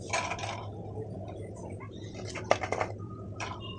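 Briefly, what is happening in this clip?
Crisp fried chana dal vadas being set down on a ceramic plate and broken apart by hand: scattered light clicks and short crunchy crackles over a steady low hum.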